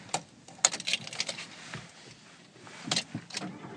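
Car keys jangling, with a few sharp separate clicks as the key goes into the Volkswagen Beetle's ignition lock and is worked, and quiet in between.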